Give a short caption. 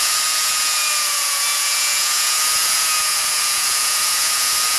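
Oyoma electric plunge router: a few handling clicks.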